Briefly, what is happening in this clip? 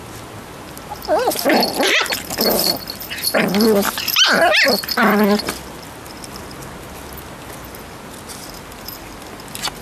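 Two puppies play-fighting over a twig, growling and barking in bursts.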